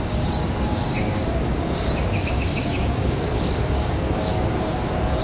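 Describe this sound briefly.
Wild birds chirping and calling in short repeated notes over a steady low rumble of outdoor background noise.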